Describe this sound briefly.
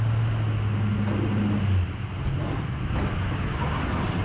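Ford F-250's 6.0 Powerstroke V8 diesel engine working as the truck plows snow.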